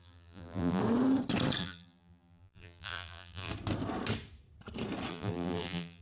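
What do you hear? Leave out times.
Toy cars rolling one after another across a plastic board.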